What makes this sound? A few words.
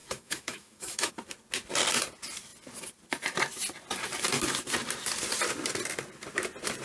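cardboard box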